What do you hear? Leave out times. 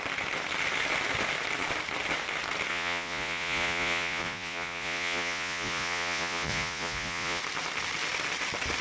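Fireworks going off all around: a dense, unbroken crackle of many firecrackers, with several deeper booms of aerial shells.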